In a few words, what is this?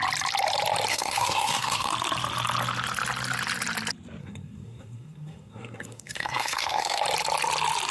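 pouring water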